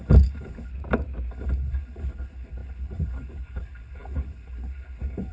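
Water slapping and knocking against the wooden hull of a moored racing boat as it rocks, heard through the bow-mounted camera, with irregular knocks over a steady low rumble.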